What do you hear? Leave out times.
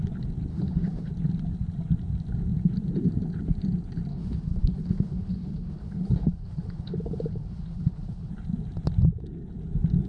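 Muffled, uneven low rumble of water moving around a camera filming underwater.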